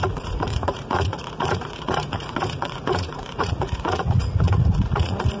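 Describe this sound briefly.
Tree jack being worked by hand against a large log, its ratchet clicking.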